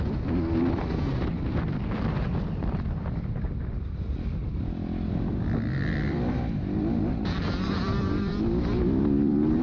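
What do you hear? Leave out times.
Dirt bike engine, heard from on board, revving up and down over and over as the throttle is opened and closed and gears are shifted, over a steady rushing noise.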